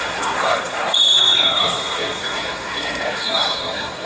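A referee's whistle blows one loud, steady high note about a second in, starting the wrestlers from the neutral position, and fades out over the next second. A fainter whistle sounds near the end, over the babble of voices in a large hall.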